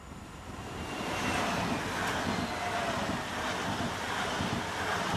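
Electric train running past on the line: a loud rush of wheels on rails with a faint whine on top, swelling about a second in and then holding steady.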